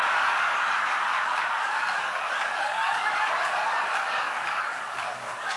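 A large audience breaks into laughter all at once, with a few scattered claps; the laughter stays loud and eases slightly near the end.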